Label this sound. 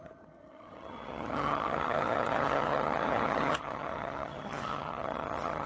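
truck engine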